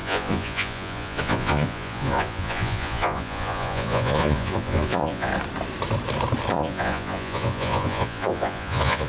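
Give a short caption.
Busy food-stall clatter: repeated short knocks and clicks of utensils and metal trays over a steady background hubbub, with brief snatches of voices.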